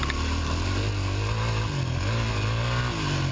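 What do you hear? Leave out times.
Dirt bike engine running under way on a trail, its revs rising and falling with the throttle, with noise from wind and the bike over rough ground.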